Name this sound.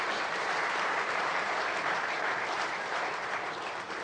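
audience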